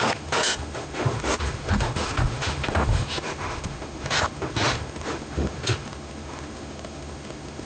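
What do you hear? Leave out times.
Scattered knocks, clunks and rattles of a school bus emergency window being handled and worked out of its frame.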